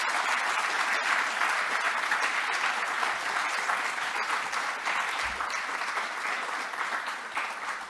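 Audience applauding: dense, steady clapping that begins at once and tapers off over the last couple of seconds.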